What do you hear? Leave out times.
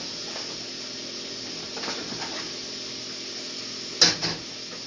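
Oil sizzling steadily in a skillet as food fries, over a faint steady hum, with a few sharp clinks of tongs against the pan.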